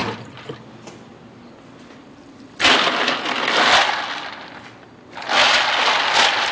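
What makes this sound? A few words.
running water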